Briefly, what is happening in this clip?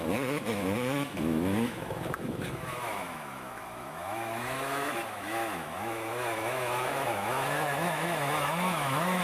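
Dirt bike engine revving up and down over and over, the pitch climbing and falling with the throttle.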